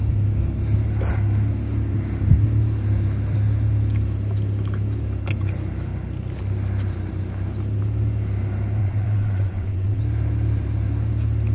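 A steady low rumble, like a motor running nearby, with a few faint clicks over it.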